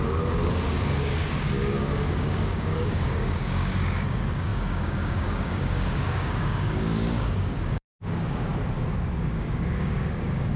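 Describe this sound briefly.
Dense road traffic heard from among the vehicles: a steady low rumble of engines and tyres.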